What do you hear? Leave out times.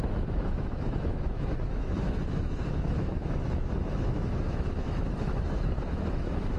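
Steady wind rushing over the microphone of a motorcycle on the move, with engine and road noise blended underneath.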